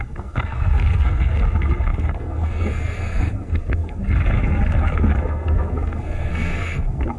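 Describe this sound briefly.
A scuba diver breathing through a regulator underwater.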